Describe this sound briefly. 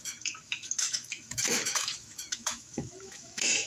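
Kitchen knife cutting slices of green squash on a bamboo cutting board: a series of irregular cuts and taps of the blade through the squash onto the wood.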